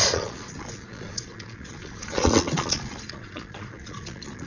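Wet eating sounds from a person eating soft dhido and nettle soup by hand: mouthfuls taken, chewed and smacked, with a louder wet burst at the start and another about two and a half seconds in.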